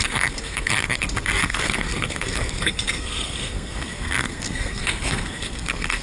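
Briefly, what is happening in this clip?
Dogs trampling, digging and nosing in deep snow right at the microphone: irregular crunching, scraping and scuffing.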